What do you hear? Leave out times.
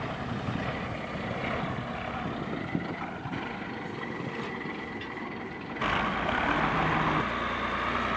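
Stalowa Wola Ł-34 wheel loader's diesel engine working under load while stacking straw, with a steady whine.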